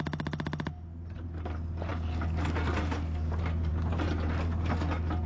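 Excavator-mounted hydraulic breaker hammering rock with rapid, even blows over the excavator's running diesel engine. The hammer stops abruptly about a second in, and the engine keeps running under irregular clattering and crunching of broken rock.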